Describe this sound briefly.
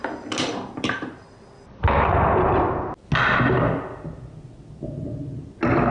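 Balls running down a wooden Trix Track marble run.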